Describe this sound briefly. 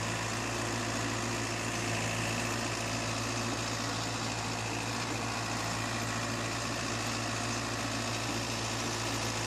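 Tractor engine running steadily, heard loud and close from the driver's seat, while it pulls a field cultivator and harrows through the soil.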